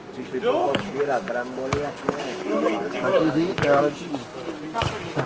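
A nohejbal ball being played in a rally on a clay court: about five sharp, short hits, the loudest near three and a half seconds in, with men's voices talking.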